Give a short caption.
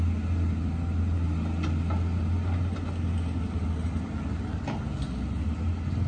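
Diesel engines of Caterpillar excavators and a bulldozer running steadily under load while digging, a low rumble with a few sharp knocks.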